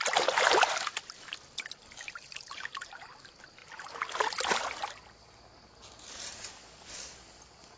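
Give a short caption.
Hands swishing and rubbing eels in shallow river water: light splashing and trickling.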